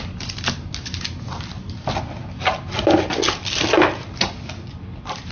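Foil-wrapped trading-card booster packs crinkling and rustling as they are handled and moved around, in a string of short crackles that are loudest a little after two and a half and three and a half seconds in.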